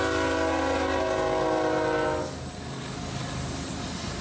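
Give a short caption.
BNSF diesel locomotive's multi-chime air horn blowing long blasts as the train passes close by.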